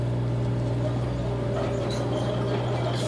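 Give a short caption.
Crawler excavator (backhoe) engine running steadily, a deep even hum with a few higher steady tones above it.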